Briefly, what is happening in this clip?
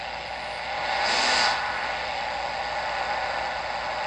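Philips D1835 Compass radio's speaker hissing with static between stations as the dial is tuned. Brief whistling tones come and go and the noise swells now and then.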